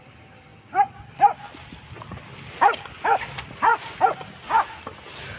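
Hunting dog barking in short, sharp barks: two about half a second in, then a quick run of six more.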